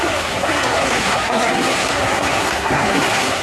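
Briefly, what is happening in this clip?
Shallow river water running over a concrete ford: a steady rushing of flowing water.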